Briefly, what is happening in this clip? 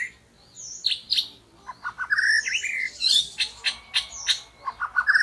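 White-rumped shamas calling: clusters of sharp, repeated high chirps and whistled notes that sweep upward, with short quiet gaps between the flurries.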